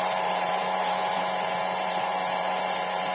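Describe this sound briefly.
An electric power tool running steadily with a whining motor and a hissing grind.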